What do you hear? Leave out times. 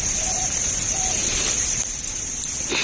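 A steady, high-pitched insect chorus.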